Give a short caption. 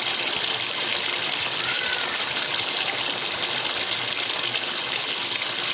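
Chickpeas frying in oily masala in a pan, a steady sizzling hiss as they brown.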